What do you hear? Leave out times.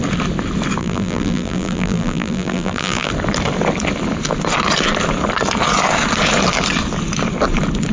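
Wood cooking fire crackling under a pot of soup at the boil, with a steady low rumble and many small crackles and clicks, a few of them sharper.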